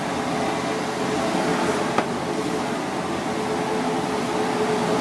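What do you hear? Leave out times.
Steady hum and rush of commercial kitchen equipment, with a constant low tone.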